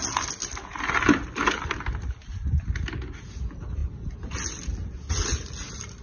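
Push broom sweeping loose white pebbles across pavers: a few scraping, gritty strokes, with a quieter pause in the middle.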